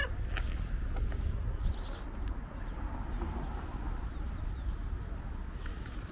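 Tuxedo cat meowing: one drawn-out meow that rises and falls in pitch and ends under half a second in. After it there is only a low, steady rumble.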